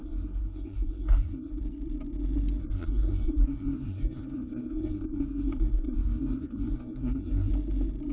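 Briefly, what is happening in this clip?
Wind rumbling on a bike-mounted action camera's microphone together with the steady noise of mountain-bike tyres rolling over a gravel track.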